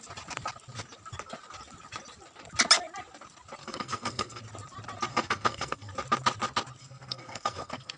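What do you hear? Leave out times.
Hand screwdriver driving wood screws into a plywood speaker cabinet. It makes quick runs of creaking clicks as the screws turn and bite into the wood.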